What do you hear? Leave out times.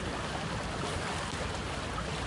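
Outdoor pool ambience: steady wind noise on the microphone with water lapping in the pool, and a few faint clicks.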